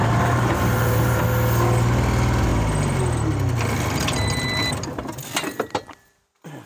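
New Holland LS140 skid steer's diesel engine idling steadily, then winding down in pitch and stopping as it is shut off. A short beep sounds as it dies, followed by a few knocks as the operator climbs out of the cab.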